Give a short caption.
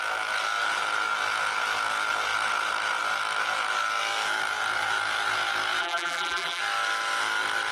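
Handheld percussion massage gun running steadily with its head pressed into the muscles of the upper back, giving a continuous motor buzz.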